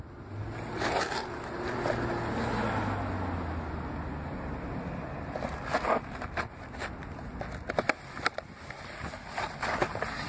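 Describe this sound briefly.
Outdoor background noise with a vehicle passing.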